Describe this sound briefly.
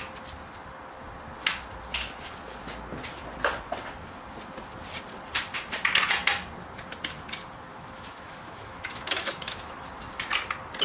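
Light metallic clinks and knocks of hand work on an engine.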